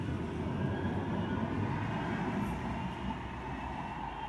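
Manchester Metrolink tram (Bombardier M5000) pulling out of the stop: a steady low rumble with a faint motor hum, growing quieter over the last second or two as it moves off.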